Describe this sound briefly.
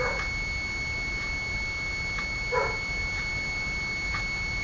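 A loud, steady high-pitched tone with a fainter overtone above it, over heavy rumbling noise.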